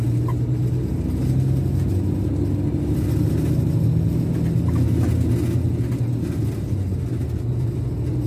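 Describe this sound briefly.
Scania K410 coach's DC13 inline six-cylinder diesel running at a steady cruise, a loud low rumble with small rises and falls in engine speed. Heard from inside the upper deck.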